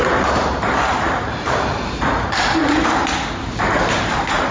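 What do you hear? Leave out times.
Table tennis balls clicking off bats and tables in rallies, a quick irregular run of sharp ticks, with strokes from more than one table overlapping.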